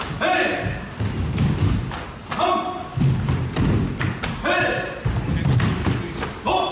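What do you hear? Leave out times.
Karate drill of front kicks and lunge punches.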